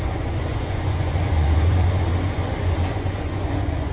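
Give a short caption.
Diesel engines of KTR8000-series railcars running with a steady low rumble as the cars creep together for coupling.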